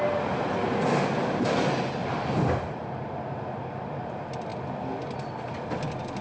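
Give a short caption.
Barcelona Metro Line 10 train.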